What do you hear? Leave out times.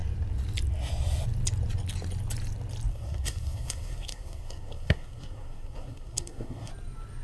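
Close-miked chewing and wet mouth clicks of a person eating rice mixed with prawn curry, with fingers squishing and mixing the rice on a paper plate. There are many small clicks throughout.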